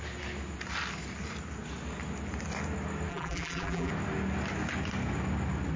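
Cats eating dry kibble from plastic dishes: scattered crunches and clicks of the food against the plastic, over a steady low hum.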